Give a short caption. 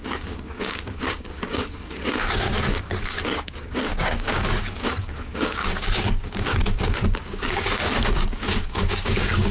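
Close-miked crunching and chewing of shaved ice, mixed with a metal spoon scraping and digging into the icy mound in a plastic tub.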